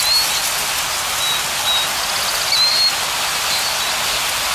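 Steady rain-like hiss with short, high bird chirps over it several times.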